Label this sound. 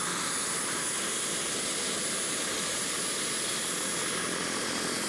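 RC helicopter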